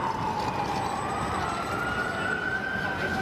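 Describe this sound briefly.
An emergency vehicle's siren wailing over steady street noise.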